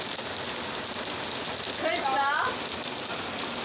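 Heavy rain pattering steadily on paving slabs and a shed roof. A person's voice calls out briefly about two seconds in.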